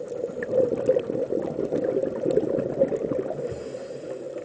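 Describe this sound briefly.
Underwater sound picked up through a camera housing on a scuba dive.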